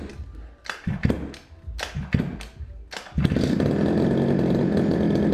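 Go-Ped GP460's rebuilt two-stroke engine being pull-started on its first start. Several quick yanks of the recoil starter turn it over, then about three seconds in it catches and runs steadily.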